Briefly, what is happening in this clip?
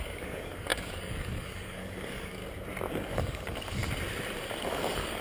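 Ice hockey skate blades gliding and scraping on rink ice, a steady hiss, with a few sharp clacks scattered through.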